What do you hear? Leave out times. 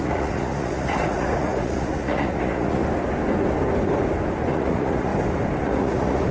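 Running sound from inside a Kintetsu 2610 series electric train motor car under way: a steady rumble of wheels on rail with repeated clicks over rail joints.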